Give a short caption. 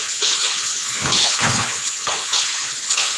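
Chalk writing on a chalkboard: a run of short, irregular scratches and taps of the chalk against the board, over a faint steady hiss.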